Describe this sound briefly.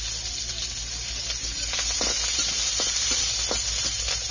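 Chopped onion and green chilli hitting hot oil in a metal kadai and sizzling, stirred with a metal spatula that clicks and scrapes against the pan.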